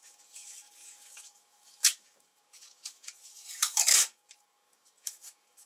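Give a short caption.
Adhesive tape being pulled off its roll in short rasping pulls.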